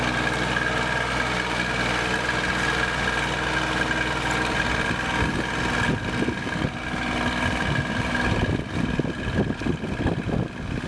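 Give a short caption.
John Deere 750 tractor's diesel engine running steadily as the tractor drives off.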